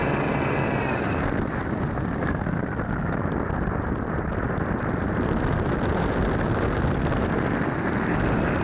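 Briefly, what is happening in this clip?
RC model airplane's motor and propeller running in flight, heard from a camera on the plane with heavy wind rush over the microphone.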